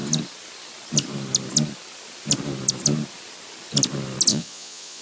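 Hummingbird's wings humming in short bursts about every second and a half as it hovers and darts close by, each burst carrying a few sharp high chip-like ticks.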